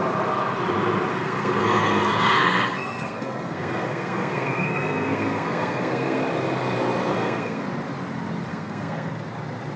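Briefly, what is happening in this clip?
Steady city avenue traffic: engines and tyres of cars and buses running past.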